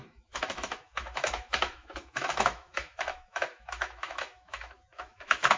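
Computer keyboard typing: a run of separate, uneven keystrokes, about three or four a second.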